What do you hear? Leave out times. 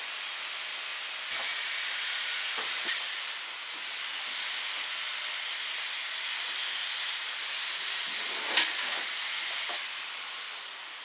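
Steady hiss, with a few faint clicks and knocks.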